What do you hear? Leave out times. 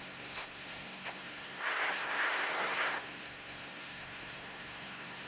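Compressed air hissing steadily out of a dry ice blaster's precision gun, purging condensed moisture from the hose until the air runs dry.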